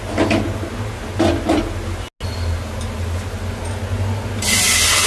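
Low hum with a few light knocks, then about a second before the end a loud sizzle starts as oats-and-egg omelette batter is poured into hot oil in a non-stick frying pan.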